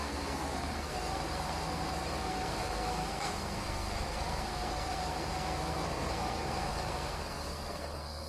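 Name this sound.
car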